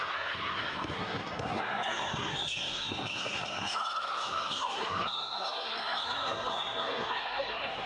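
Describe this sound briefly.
A basketball bouncing on a gym floor during play, among the voices of players and spectators, echoing in a large hall.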